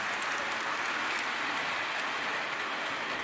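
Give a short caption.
O gauge model trains running on the layout's track.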